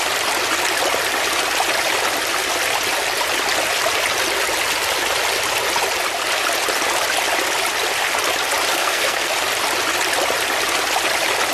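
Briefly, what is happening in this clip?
Shallow brook water running and splashing over rocks in small cascades: a steady, bright rush that never pauses, with little low rumble.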